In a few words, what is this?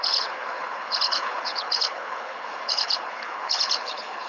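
nestling birds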